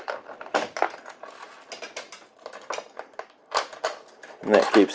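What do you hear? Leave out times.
Steel hand chain of a geared chain hoist rattling as it is pulled through the hoist to raise a bed.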